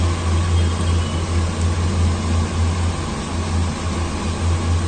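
A steady low mechanical hum with an even hiss over it, unchanging throughout.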